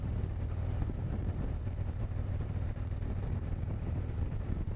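Harley-Davidson Street Glide's V-twin engine running steadily at cruising speed, a constant low drone mixed with wind and road noise.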